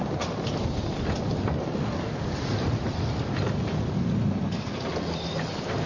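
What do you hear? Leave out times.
Wind and sea at sea, as on a ship: a steady rushing noise with a heavy low rumble and a few short knocks.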